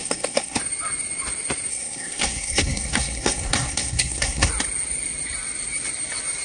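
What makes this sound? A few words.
sticks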